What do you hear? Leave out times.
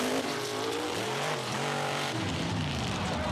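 Mega mud trucks' engines running hard down the race course, the pitch climbing and dropping again and again as the drivers rev through the mud and over the jumps.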